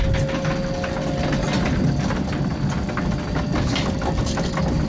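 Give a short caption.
Handling noise: rustling and many scattered clicks close to the microphone over a steady low rumble, as the camera is carried covered up.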